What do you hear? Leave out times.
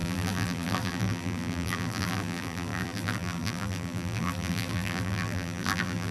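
Live crabs in a plastic bucket, their shells and claws clicking and scraping against one another and the bucket wall as a hand rummages among them; irregular small clicks over a steady low background noise.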